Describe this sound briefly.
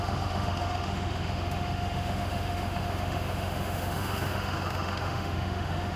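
John Deere utility tractor's diesel engine running steadily as its front loader lifts a large sweeper brush.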